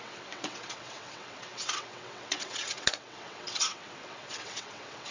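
Small card packages being set and slid by hand onto the thin metal shelves of a stainless steel vending machine: scattered light scrapes and clicks, with one sharper click a little past halfway.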